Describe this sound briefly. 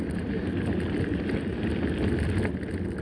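Mountain bike rolling along a gravel dirt road, heard from a handlebar-mounted camera: a steady low rumble of tyres on gravel mixed with wind on the microphone, with small rattles and clicks from the bike.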